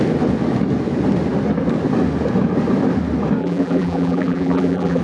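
Wind rumbling on the phone's microphone: a loud, steady rumble with no clear rhythm.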